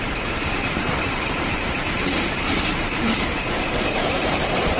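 Insects chirring: a steady, finely pulsing high note. About four and a half seconds in, a louder rushing hiss rises as both snakes are seized.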